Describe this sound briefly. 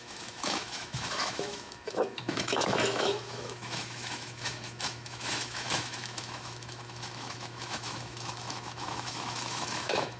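Kitchen handling sounds: a plastic bread bag rustling and dishes clinking as bread slices are taken out and laid in a pan of egg mixture, with a few sharp clicks.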